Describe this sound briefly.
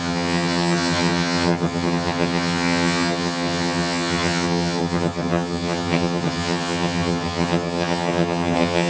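12715 Sachkhand Express passenger train running along the line, heard from inside a coach: a loud, steady rumble and rattle of the wheels on the rails, mixed with rushing air.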